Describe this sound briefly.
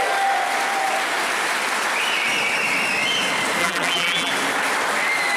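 Audience applauding steadily.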